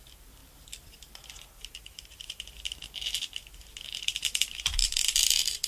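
A plastic action figure's head being twisted and pulled off its neck joint by hand: small clicks and scrapes of plastic on plastic, growing busier, with a louder rasping rub about four and a half seconds in.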